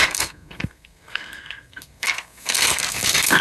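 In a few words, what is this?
plastic film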